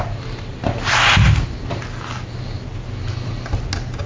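Handling noise from a tablet's metal frame on a wooden desk: a short scrape with a low thump about a second in, then a few light clicks as a thin metal pry tool works along the frame's edge near the end, over a steady low hum.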